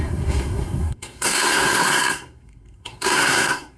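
MIG welding arc tacking a steel tube: two short welding bursts, the first about a second long and the second shorter, each starting and stopping abruptly. The tacks come out with porosity.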